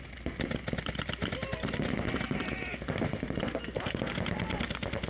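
Paintball markers firing in rapid, overlapping strings of sharp pops, with hardly a gap between shots.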